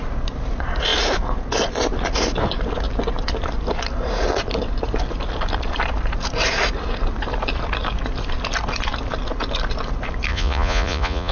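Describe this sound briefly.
Close-miked eating of spicy braised abalone and thick fried rice noodles: wet chewing and biting, with utensils scraping on the shells and dishes.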